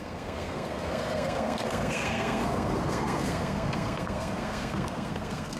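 A motor vehicle passing, its noise swelling for about two seconds and then fading away. A few light plastic clicks come from the leaf blower's air filter cover being handled.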